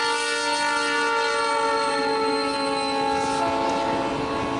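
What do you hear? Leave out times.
Diesel freight locomotive's multi-chime air horn blowing one long chord as it passes close by.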